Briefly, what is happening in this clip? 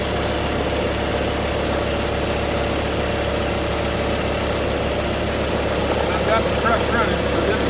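Steady mechanical drone of a diesel truck idling while a homemade transfer pump, built from a small-block Chevrolet oil pump, pumps used engine oil mixed with fuel from a bucket through a filter into the truck.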